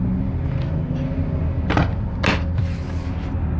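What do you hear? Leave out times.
Tarot cards being handled and laid down on a tabletop.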